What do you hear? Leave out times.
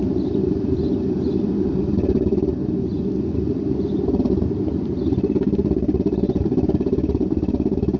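Homemade metal-melting furnace firing up through the pipe in its side.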